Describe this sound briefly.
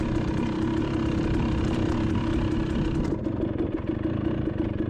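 300 cc two-stroke enduro dirt bike engine running steadily at low revs, with an even pulsing beat.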